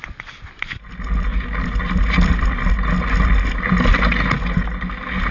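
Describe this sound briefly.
Mountain bike riding down a rough dirt trail, its frame and front fork rattling and knocking irregularly over bumps.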